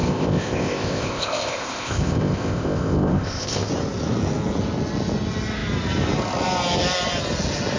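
Two-stroke 100 cc racing kart engines running hard as karts pass close by one after another, their pitch rising and falling as they accelerate and go past.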